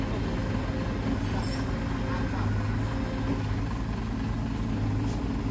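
Heavy diesel earthmoving machinery running steadily with a deep, even engine hum.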